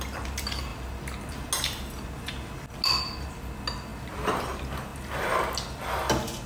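Tom yum soup being slurped and eaten from metal spoons, with a sharp clink of a spoon against a ceramic bowl about three seconds in and a lighter ringing clink a second later. A faint steady low hum runs underneath.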